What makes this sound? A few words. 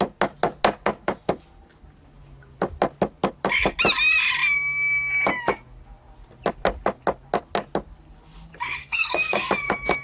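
meat mallet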